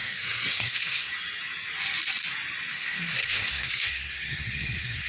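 Stick (arc) welding: the electrode arc crackling and hissing steadily as a tube nut is welded onto a hydraulic pressure pipe, swelling louder several times.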